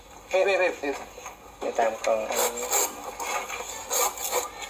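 Voices in short bursts, with scraping and a few sharp knocks in the second half.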